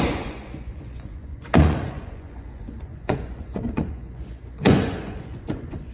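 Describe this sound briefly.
Sharp knocks and lighter taps of a carbon-fibre grille being pushed and seated into a car's front bumper.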